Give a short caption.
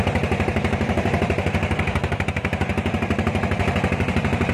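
A fishing trawler's diesel engine running steadily, with a rapid, even knocking beat.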